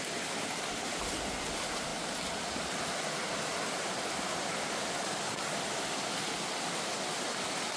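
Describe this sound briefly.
Alcantara River water flowing steadily through the lava-rock gorge, with a few faint clicks.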